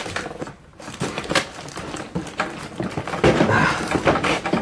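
Handling noise from a cardboard toy box and its packaging: rustling, crinkling and scattered clicks and knocks as the box is tilted and the wire ties holding the RC car are worked loose. There is a sharp click near the end.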